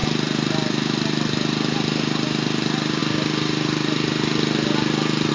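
An engine running steadily at a constant speed, with a fast, even pulse.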